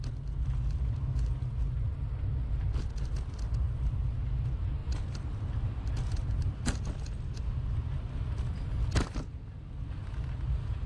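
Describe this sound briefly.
Bicycle ride: steady low rumble of wind and road vibration on the bike camera's microphone.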